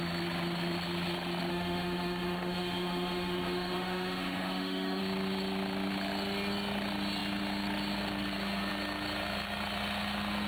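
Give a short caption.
Small homebuilt Nolan coaxial helicopter running at lift-off power: steady engine and rotor noise as it lifts off the grass, hovers and flies away. The engine note shifts slightly up and down as the power changes.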